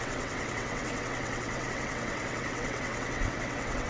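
Fire engine's engine running steadily to drive its hydraulic aerial ladder, a constant drone with a thin high whine over it.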